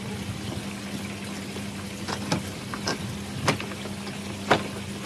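Scattered light knocks and footsteps as a plastic shed floor panel is carried and set down on paving slabs, about six separate knocks, the loudest a little under 4 s in and just under 5 s in, over a faint steady hum and hiss.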